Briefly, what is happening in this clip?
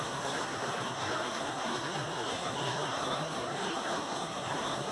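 Rushing creek water: small cascades and rapids pouring over boulders, a steady dense rush, with the creek running high after days of rain.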